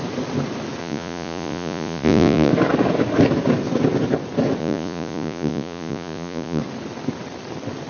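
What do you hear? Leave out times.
Steady rain with thunder.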